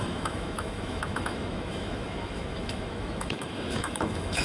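Celluloid-style table tennis ball clicks: a few light taps in the first second and a half, then a sharp hit about three and a half seconds in as the point starts, followed by quick racket strikes and table bounces of a rally.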